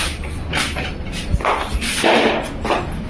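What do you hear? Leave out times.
Irregular knocks and taps, several of them with a brief rustling scrape, over a low steady rumble.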